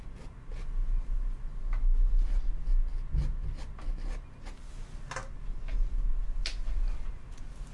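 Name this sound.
pet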